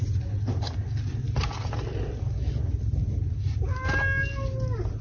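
Low background hum with a single click about a second in, then one drawn-out animal call lasting about a second, dropping in pitch at its end.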